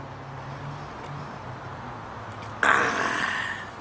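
A man's loud, breathy exhale after a swallow of champagne from a drinking horn, coming suddenly about three seconds in and fading over about a second. Before it there is only a faint low hum.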